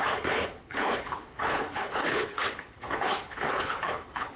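Sauce being spread across the bottom of a disposable aluminium foil pan: a soft, rustling scrape of the foil, repeated about twice a second.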